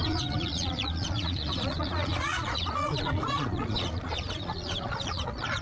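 Many young chicks peeping at once, a dense stream of short, high, falling chirps.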